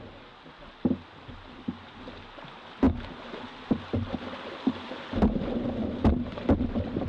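Canoe running a small river rapid: steady rushing water, with several sharp knocks. The water noise gets louder and heavier a little past halfway, as the bow runs through the white water.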